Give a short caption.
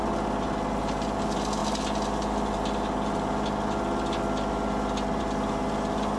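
Engine of a compact earthmoving machine running steadily at constant speed.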